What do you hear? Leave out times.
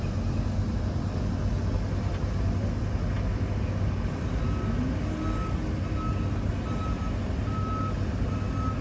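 John Deere 75 P-Tier excavator's diesel engine running steadily under digging load.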